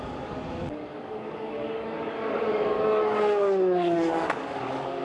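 Racing car engines at speed on a circuit; one engine grows louder and its note falls steadily in pitch around the middle, with a sharp click just before the end.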